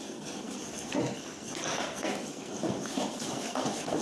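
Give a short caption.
Hand wire whisk beating eggs and sugar in a ceramic bowl: quick, uneven ticking and tapping of the wires against the bowl.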